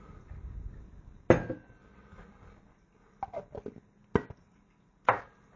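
A glass tumbler partly filled with modelling clay set down on a table with a sharp clink about a second in, followed by several lighter knocks and clicks.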